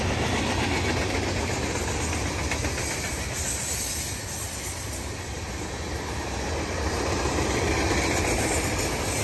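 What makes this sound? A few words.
freight train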